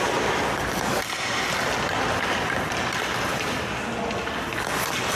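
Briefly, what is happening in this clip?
Hockey skate blades scraping and carving on the ice, with several sharp clacks of a stick blade hitting pucks.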